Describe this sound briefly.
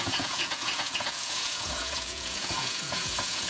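Garlic, ginger and onion sizzling in hot oil in a nonstick wok, stirred with a spatula that scrapes and taps against the pan.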